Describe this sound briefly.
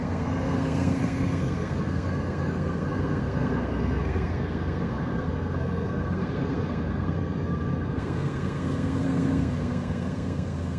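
Volvo EC210 crawler excavator's diesel engine running steadily under working load, with a few brief rising whines.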